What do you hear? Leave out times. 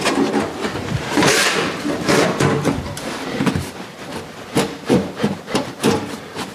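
An 18-gauge sheet metal floor pan sliding and scraping against the jaws and bed of a hand-operated sheet metal brake, with scattered sharp clanks and knocks as the panel is shifted into place.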